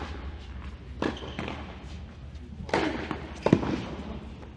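Tennis ball being bounced on an indoor hard court before a serve: several soft thuds, irregularly spaced, in a large hall.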